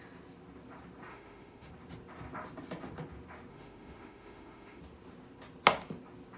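Big kitchen knife slicing the top off a raw turnip on a wooden cutting board: faint crunching as the blade works through the solid root, then two sharp knocks about a second apart near the end as the knife meets the board.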